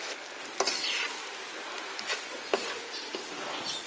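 Egg fried rice sizzling in a non-stick pan as a wooden spatula stirs and turns it, with a handful of short sharp scrapes and taps of the spatula against the pan over a steady sizzle.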